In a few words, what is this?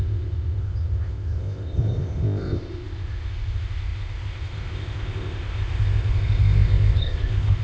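car engine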